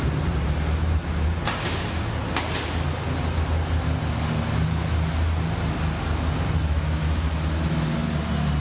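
Car engines idling and rumbling low and steady as cars roll through a concrete parking garage. Two sharp cracks come about one and a half and two and a half seconds in.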